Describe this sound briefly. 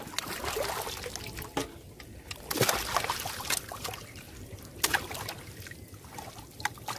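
Pond water sloshing, splashing and trickling as plastic-bottle fish traps are lifted out and handled, with scattered sharp knocks of bottles dropped into a floating steel basin.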